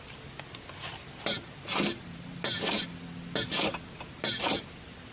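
Hand plane shaving the edge of a wooden 4x4 post in quick, short strokes: a sharp scrape about twice a second, starting about one and a half seconds in.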